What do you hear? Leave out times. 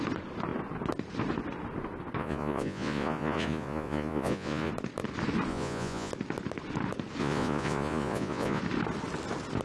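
Fireworks display.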